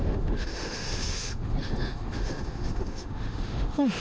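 Motorcycle riding over a rough, rocky gravel track: engine running under a steady, loud rumble of wind buffeting the microphone and tyres over stones.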